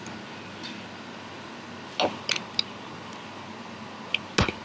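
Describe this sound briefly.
Scattered clicks of a computer mouse and keyboard, about a dozen irregular sharp clicks with two quick runs of light ticks.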